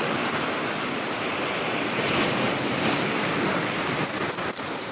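Surf breaking and washing over rocks, a steady rush of water that swells a little in the middle, with a short cluster of sharp crackles near the end.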